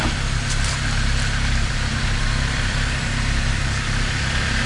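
Jeep Wrangler Unlimited engine running at low revs as the Jeep crawls slowly over rocks, a steady low rumble, with a couple of faint clicks about a second in.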